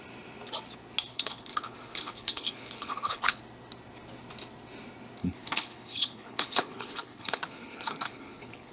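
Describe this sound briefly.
Steel wire being twisted with needle-nose pliers: a run of irregular light metallic clicks and ticks, some in quick clusters, as the wire and the pliers' jaws shift against each other.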